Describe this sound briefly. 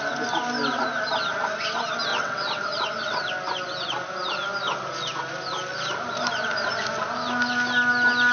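Chickens in the background.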